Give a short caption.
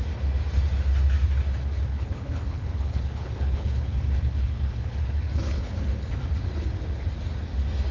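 CSX freight train of anhydrous ammonia tank cars rolling past, its wheels on the rails making a steady low rumble.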